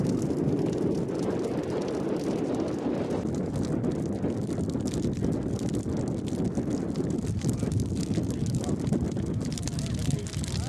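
Steady wind noise on the microphone over a large open bonfire burning, with people talking indistinctly.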